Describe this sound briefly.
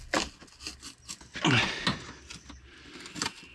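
Hands rubbing and handling the plastic cowl panel and engine-bay trim, with scattered light clicks and rustles.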